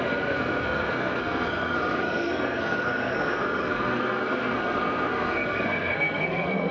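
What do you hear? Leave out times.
London Underground 1995 Stock train running, heard from inside the carriage: a loud, steady rumble with rattling and clatter from the wheels.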